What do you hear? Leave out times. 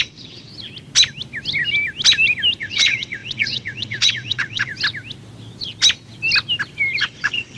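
Songbirds calling: a steady run of sharp, high chirps, with fast trills at times.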